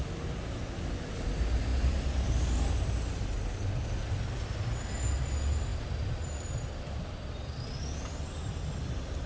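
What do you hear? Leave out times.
City street traffic.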